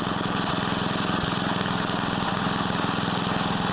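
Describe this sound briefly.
Riding lawn tractor's engine running steadily under load as the tractor pulls against a seat belt tied to its hitch, given full throttle.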